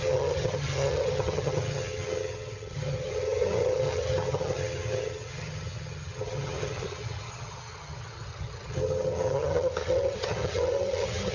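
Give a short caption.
BMW MINI R56's four-cylinder engine revved up and down again and again through an aftermarket Duell rear silencer and twin tailpipes.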